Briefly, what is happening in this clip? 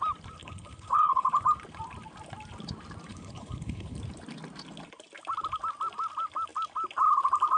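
Zebra doves (perkutut) calling.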